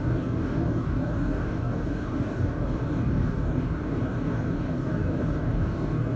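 Steady cabin noise of a car driving: engine and tyres running on a snow-covered road, an even low rumble with a hiss above it.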